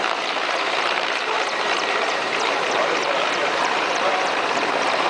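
Mil Mi-17 military transport helicopter hovering low overhead: a loud, steady rush of rotor and turbine engine noise.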